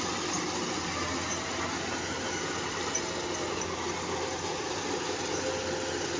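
Rice combine harvester running steadily as it drives into standing rice, a constant engine drone with a few steady tones in it.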